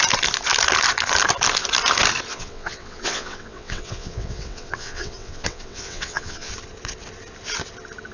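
Paper wax-pack wrapper of a 1989 Bowman baseball card pack crinkling and tearing open for about two and a half seconds. Then soft ticks and rustles of the cardboard cards being handled, with a brief louder rustle near the end.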